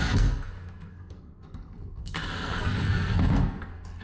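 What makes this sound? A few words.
cordless drill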